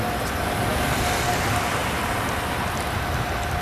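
Steady road traffic noise at a city intersection, with a faint steady hum running under it.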